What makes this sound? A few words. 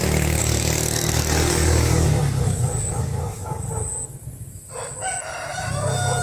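rooster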